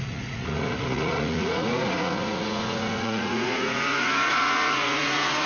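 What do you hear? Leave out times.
VW Beetle drag car's engine revving hard during a burnout.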